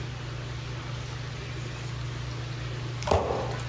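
A large pond fish strikes floating pellets at the water's surface with a single sharp splash about three seconds in, over a steady low hum.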